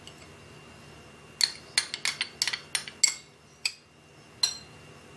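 A metal spoon clinking and tapping against glass bowls, about nine sharp clinks in quick succession starting about one and a half seconds in, as mustard paste is scraped out of a small glass bowl into a glass bowl of raw chicken.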